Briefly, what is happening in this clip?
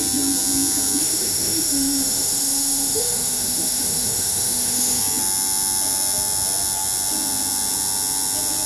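Tattoo machine buzzing steadily as the needle works through the skin, laying outlines.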